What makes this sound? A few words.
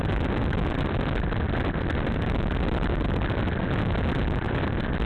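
motorcycle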